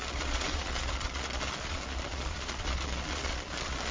Sound effects > Natural elements and explosions
Medium Rain on Jeep Roof - Interior 1
Medium rain on roof of Jeep Wrangler. Interior recording.
rain, raindrops, raining, vehicle, weather